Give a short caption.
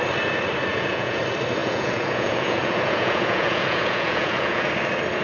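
Two EMD GP15-1 diesel locomotives, each powered by a twelve-cylinder EMD 645 engine, working hard under load as they pull a string of coke hoppers, their engines droning steadily.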